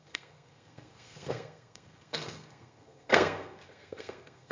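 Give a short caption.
Irregular knocks and thuds with rustling between them.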